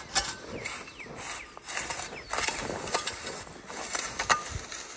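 Duc hand plow's steel point scraping through dry tilled soil as it is pushed along a row, in irregular scratchy strokes with footsteps on the loose dirt.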